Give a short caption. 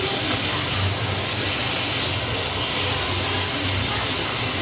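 Puri deep-frying in hot oil in a kadai: a steady sizzle.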